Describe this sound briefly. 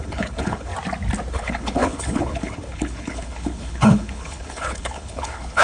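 American bully dogs lapping and snuffling with their heads in a water bucket.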